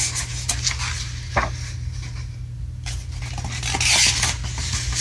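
Pages of a hardcover children's picture book being turned and smoothed flat by hand. Soft paper rustles come near the start and again about three and a half seconds in, with a light tap near the end, over a faint low hum.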